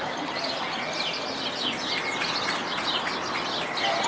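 Many small birds chirping continuously: rapid short chirps that slide downward, over a steady background hiss.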